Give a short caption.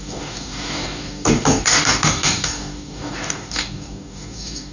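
Kitchen handling sounds while eggs are cracked into a glass bowl of oats.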